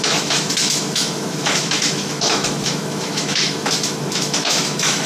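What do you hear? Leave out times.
Food crackling and popping in a pan on an electric stove.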